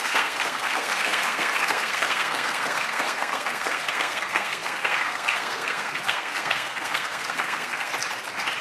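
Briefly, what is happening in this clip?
Audience applauding: a roomful of people clapping, starting at once, holding steady.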